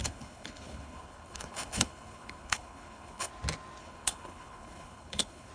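Small, sharp, irregular clicks and clacks of die-cast toy monster trucks being handled and set down beside one another, about a dozen taps with the loudest about one and a half seconds in. A faint steady high hum runs underneath.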